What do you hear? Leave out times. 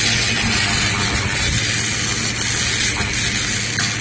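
A handheld laser cleaning head ablates grime off a metal fan impeller, making a dense, fast crackling hiss where the pulsed beam hits the metal.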